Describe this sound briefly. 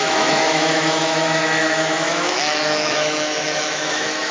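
Several minimoto (pocket bike) engines buzzing at high revs, their pitch rising and falling as the riders brake and accelerate through the corners.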